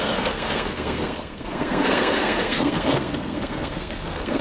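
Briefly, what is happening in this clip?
Snowboard edges scraping and chattering over firm snow.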